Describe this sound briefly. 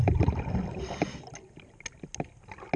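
A diver breathing through a regulator underwater.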